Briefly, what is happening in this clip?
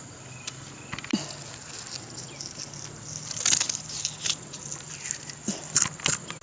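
Scattered rustles and light knocks of bamboo pieces, cord and a bamboo bow stave being handled, over a steady high-pitched insect drone.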